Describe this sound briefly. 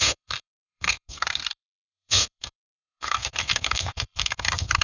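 Aerosol spray-paint can hissing in short, separate bursts.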